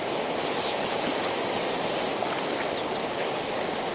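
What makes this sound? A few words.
ambience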